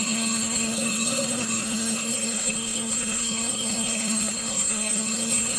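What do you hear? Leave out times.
CNC router spindle running at high speed with a small end mill milling aluminium: a steady machine whine made of several held tones over a cutting noise.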